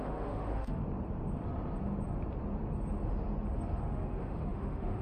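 Loud, steady rumble of road and traffic noise inside a road tunnel.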